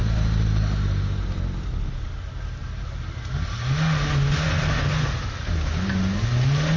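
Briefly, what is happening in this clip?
A small off-road 4x4's engine revving up and down again and again under load while climbing a muddy slope.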